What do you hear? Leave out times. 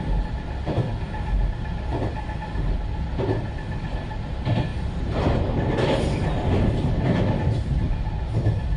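Diesel railcar running along the line.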